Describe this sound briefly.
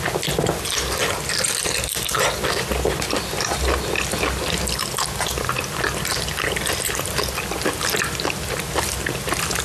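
A person chewing and biting into spicy papaya salad with raw shrimp.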